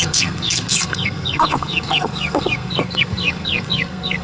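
Grey francolin chick peeping: a steady run of short, high, downward-sliding chirps, about four a second. A few lower, louder downward calls come in around the middle, with some brief clicks near the start.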